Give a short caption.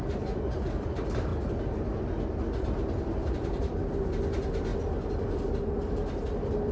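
Scania K280UD double-decker bus's five-cylinder diesel and drivetrain running under way, heard from the lower deck as a steady low rumble with engine tones that rise and fall with speed.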